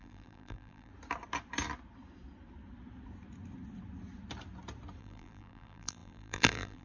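Scattered small clicks and light taps from hands handling fishing-rig parts and tools on a cutting mat, with a few quick taps about one and a half seconds in and the sharpest one about six and a half seconds in.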